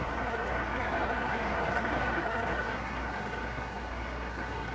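Vertical boring mill running through a finish facing cut on a cast flange: a steady machine hum with a high, slightly wavering whine. It sits over the low hum and hiss of an old film soundtrack.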